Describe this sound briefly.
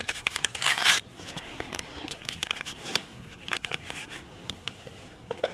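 Crinkling and rustling of hot cocoa packets being opened and emptied into a cup, mixed with scrapes and clinks of a metal cookpot, in a run of irregular sharp crackles.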